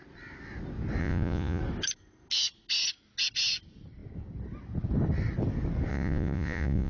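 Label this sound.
francolin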